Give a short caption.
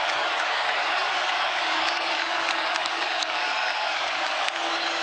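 Arena crowd noise during live college basketball play: a steady din of the crowd, with short sneaker squeaks on the hardwood and scattered sharp knocks of the ball.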